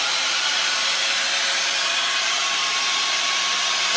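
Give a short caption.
Corded angle grinder with a cut-off wheel slicing through the sheet-metal rear quarter panel around a car's wheel arch, its pitch wavering as the disc bites and frees.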